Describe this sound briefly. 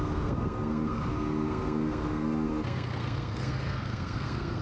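Dirt bike engines under way, heard from the rider's seat.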